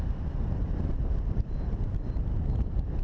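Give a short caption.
Airflow of paragliding flight buffeting the camera's microphone: a steady, deep rushing wind noise.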